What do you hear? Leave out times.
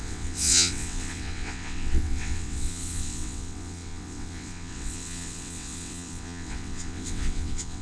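Mountain bike rolling along a dirt and rocky singletrack: a low rumble from the tyres, with clicks and rattles from the bike over rocks.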